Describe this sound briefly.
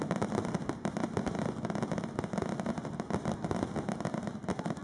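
A fireworks display firing without a break: a dense, continuous run of bangs and crackling.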